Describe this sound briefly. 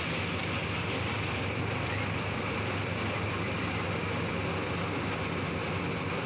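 Boat motor running steadily under way, with water rushing past the hull.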